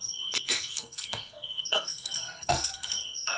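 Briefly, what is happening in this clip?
Crickets chirping in a steady run of short, high-pitched pulses, under the clinks, taps and knocks of kitchen work: jars, utensils and a ceramic mixing bowl handled, and an egg cracked into the bowl.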